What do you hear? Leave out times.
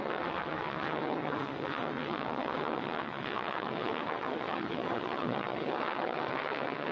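Attack aircraft's engines running loud as the plane flies past, with a sweeping, swirling tone through the pass.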